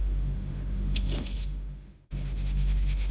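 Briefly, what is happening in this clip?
Soft coconut sponge cake torn apart by hand.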